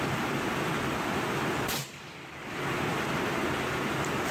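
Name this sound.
rifle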